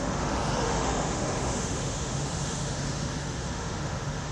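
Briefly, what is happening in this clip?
Steady low engine and road hum of a car creeping in slow city traffic, heard from inside the car.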